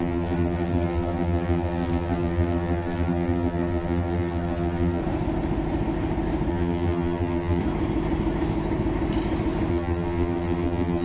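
Diesel engine of an old Bangladesh Railway diesel-electric locomotive running steadily, a constant low hum with no change in pace.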